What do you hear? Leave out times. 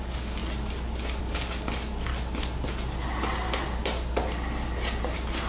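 Shaving brush working lather on a face.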